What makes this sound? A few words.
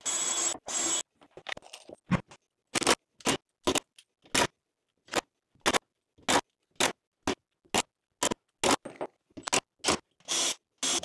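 cordless drill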